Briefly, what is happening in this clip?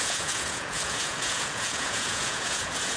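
Steady rushing of a snowbound creek, with scattered sharp clicks over it.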